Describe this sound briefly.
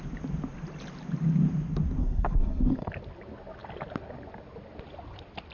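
Kayak paddling: the paddle blade dips and splashes, water drips off it, and water laps at the bow of a sea kayak.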